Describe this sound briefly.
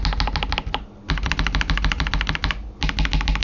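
Keystrokes on a KBD67 Lite R3 mechanical keyboard with Akko CS Rose Red linear switches. It opens with fast two-handed typing on the Krytox 205g0-lubed switches.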